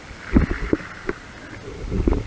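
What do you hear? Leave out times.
Underwater sound through a camera housing.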